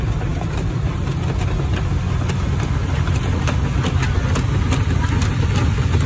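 Automatic tunnel car wash heard from inside the car's cabin: water jets spraying over the windshield and cloth brushes scrubbing the body, a loud, steady rumble.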